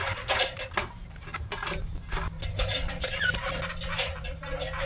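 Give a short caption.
Scattered light clicks, taps and knocks at an irregular pace, over a low steady hum.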